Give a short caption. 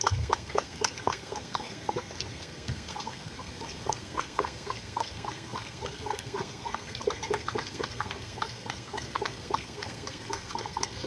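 A small animal eating from a plate.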